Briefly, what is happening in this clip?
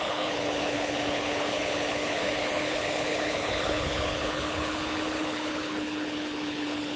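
Stainless-steel swing-type high-speed electric herb grinder running steadily, a loud whirring with a constant hum, grinding dried herbs into powder.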